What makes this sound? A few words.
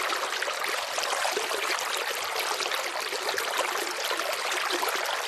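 river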